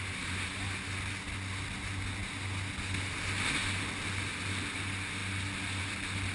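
Jet boat's engine running steadily at speed, a low drone with an even pulse, under the rush of water and wind as the boat moves fast along the river.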